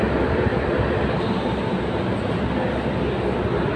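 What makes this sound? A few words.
station ambience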